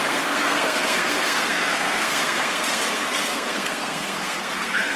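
Steady rushing outdoor background noise, like wind or distant traffic, with a faint short rising chirp near the end.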